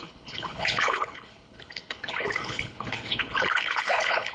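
Shallow water sloshing and splashing in three short, irregular bursts, from wading and reaching through water among floating reed stalks.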